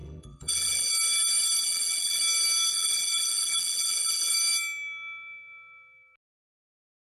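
Electric school bell ringing steadily for about four seconds, its hammer rattling rapidly on the gong; it then stops and the metal gong's high tones ring out and fade over about a second and a half.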